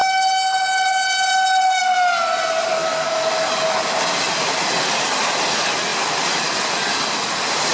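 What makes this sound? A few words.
train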